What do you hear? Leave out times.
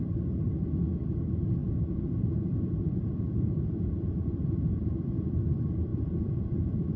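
Steady low rumble of a Boeing 737-800 in flight, its CFM56-7B turbofan engines and the rushing air heard inside the cabin, with a faint steady whine above the rumble.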